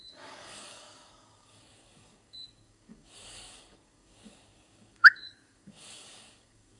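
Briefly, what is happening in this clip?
Soft breathing close to the microphone while the control knob of a Cecotec Mambo 8590 kitchen robot is turned to set its timer, with a few faint short beeps.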